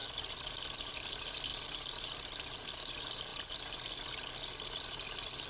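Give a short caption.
Steady, even hiss like trickling or running water, strongest in the high range, with no breaks or changes.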